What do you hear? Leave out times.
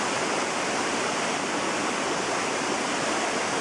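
Small waterfall on a mountain stream pouring over rock into a plunge pool: a steady, even rush of falling water.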